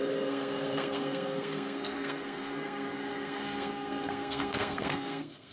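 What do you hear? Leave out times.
HP LaserJet Pro M28w laser printer printing an ID copy.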